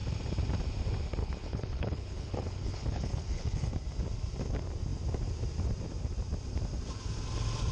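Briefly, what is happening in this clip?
Heavy wind noise on the microphone over a Suzuki DL650 V-Strom's V-twin engine running steadily while the bike is ridden.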